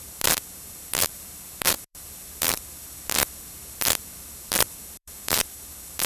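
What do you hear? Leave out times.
Blank VHS tape playing after the recording ends: steady static hiss and hum.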